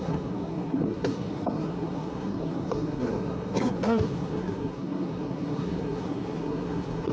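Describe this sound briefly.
Honey bees humming inside a Japanese-style frameless hive: a steady low hum.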